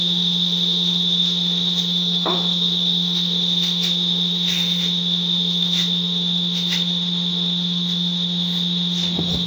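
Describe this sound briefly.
A cricket chirring continuously at one steady high pitch, over a low steady hum, with scattered light clicks and knocks of kitchen handling.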